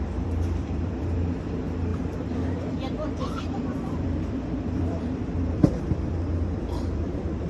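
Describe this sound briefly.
Outdoor night ambience on a walk: a steady low hum and rumble with faint distant voices.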